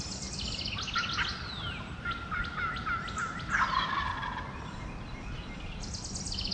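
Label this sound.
wild turkey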